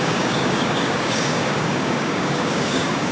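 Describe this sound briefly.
Steady city background noise, with faint, short bird chirps a few times.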